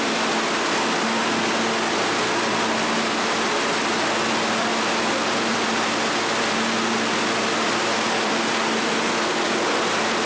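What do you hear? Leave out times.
R160 subway train at the station: a steady loud rumble with a constant electric hum.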